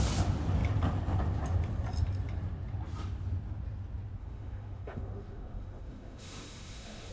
Bahnhofplatz, Kaffee mit Aussicht auf Trams und Menschen
französisch angehauchtes Kaffee mit Aussicht auf Touristen und ein- und ausströmenden Menschen Bahnhof Basel
Basel, Schweiz, 8 July 2011